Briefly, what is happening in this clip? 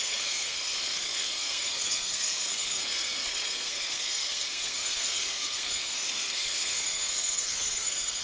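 Angle grinder running with a steady high-pitched whine, its abrasive disc grinding the steel jaws of wire-cutting pliers with a continuous hiss, reshaping a broken cutting tip.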